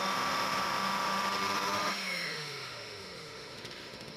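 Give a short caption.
Small two-stroke brush cutter engine, a Kawasaki TG20-type with a 30 mm bore, revved up to high speed and held there.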